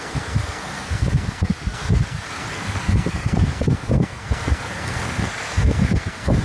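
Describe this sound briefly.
Heavy rain falling steadily, with gusts of wind buffeting the microphone in short, irregular low thuds.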